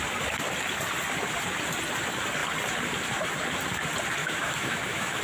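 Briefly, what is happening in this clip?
Steady outdoor background hiss at a pond's edge, water-like, with a high steady tone above it and a few faint clicks.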